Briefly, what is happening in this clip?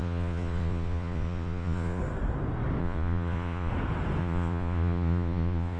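Busy city street traffic, a steady wash of engines and tyres.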